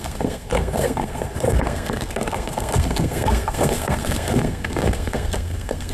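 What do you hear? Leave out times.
Plastic trim-removal tool prying at a BMW F10 rear door's interior trim panel: irregular plastic clicks, taps and creaks as the panel's retaining clips are worked loose, with a few dull knocks.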